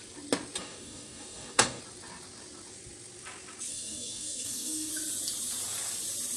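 Boondi frying in oil in a steel kadai, a faint steady sizzle, with two sharp taps of the metal slotted spoon against the pan a second or so apart. About halfway through the sizzle grows louder and brighter.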